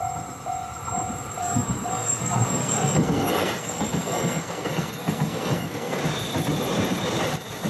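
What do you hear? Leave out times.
Level-crossing bell dinging in a steady repeating rhythm.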